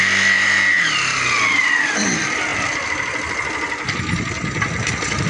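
Motorcycle engine running at low speed, its note dropping over the first two seconds as the throttle eases. A high whine falls in pitch about a second in.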